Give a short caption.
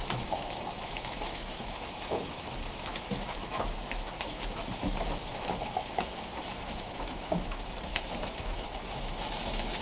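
Meat sizzling on a grill grate over a wood fire, a steady sizzle with many small pops and crackles.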